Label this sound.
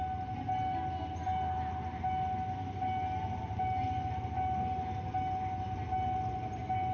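crossing alarm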